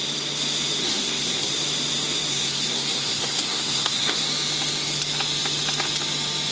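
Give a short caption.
Steady running noise of a cable extrusion line: a constant motor hum under a strong high hiss.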